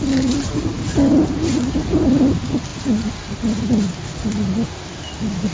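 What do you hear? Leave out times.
A dove cooing: one long low note.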